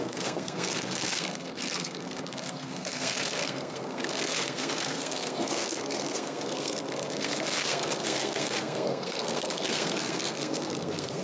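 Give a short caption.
Plastic bags and foam wrapping sheets crinkling and rustling as they are handled and pulled out of a packing box, with several sharp, louder crackles.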